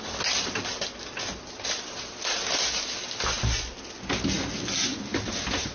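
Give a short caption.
Plastic shrink wrap crinkling and crackling as it is torn off a sealed box of trading cards, with irregular sharp clicks and snaps, several of them louder.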